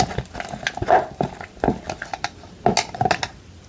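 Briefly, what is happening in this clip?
Plastic stirrer tapping and scraping against the inside of a red plastic party cup while stirring still-sticky slime.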